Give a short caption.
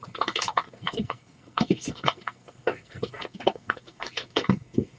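Kitten playing on the floor, its claws and paws making faint, irregular clicking, scratching and pattering in quick bursts.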